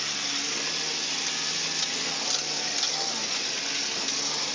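Off-road vehicle's engine running at steady low revs, heard from inside the cabin while crawling along a dirt trail, with a few faint knocks and rattles from the body.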